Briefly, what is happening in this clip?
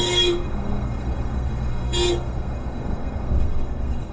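A vehicle horn, heard from inside the front of a moving coach.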